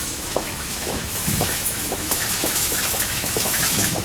berlin, maybachufer: supermarket - the city, the country & me: inside the supermarket
inside the new supermarket, people looking for special offers
the city, the country & me: january 17, 2014